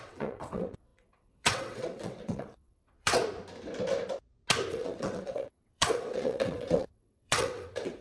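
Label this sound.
toy gun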